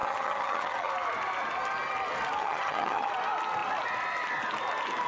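Stadium crowd applauding and cheering, with many voices shouting over a steady wash of clapping.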